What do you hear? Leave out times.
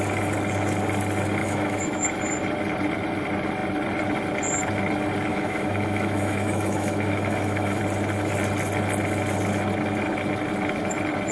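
Metal lathe running steadily, its motor and gears humming, while an M35 cobalt twist drill in the tailstock bores into stainless steel held in the spinning four-jaw chuck.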